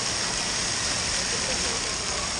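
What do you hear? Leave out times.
Indoor water park din: a steady rush of spraying and falling water with a babble of distant voices mixed in.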